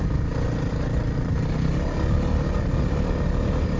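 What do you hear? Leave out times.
Dirt bike engine running continuously on a trail ride, its pitch rising and falling steadily with the throttle.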